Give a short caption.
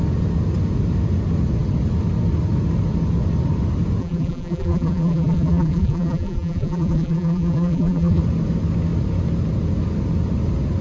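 Boeing 777-200ER's Pratt & Whitney turbofan engines heard from a cabin seat over the wing.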